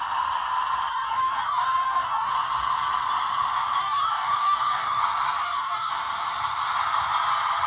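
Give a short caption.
Model diesel locomotive running along the track.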